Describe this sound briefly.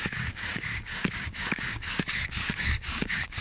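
Bow drill worked hard and fast.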